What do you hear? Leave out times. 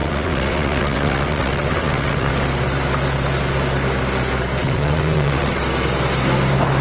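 Engine of heavy construction machinery running steadily, with scattered clanks on top.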